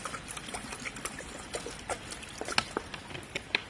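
Water trickling and dribbling into a pot of rice, with irregular small splashes and drips.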